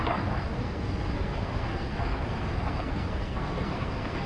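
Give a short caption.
Shallow sea water splashing and lapping as people wade, an uneven rough noise with many small splashes.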